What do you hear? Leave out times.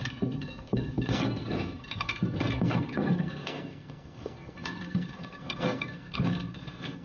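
Stainless steel UV water-sterilizer chamber being slid down through its loosened metal mounting clamps against a plywood board: an irregular run of metal clinks and knocks with scraping and rubbing between them.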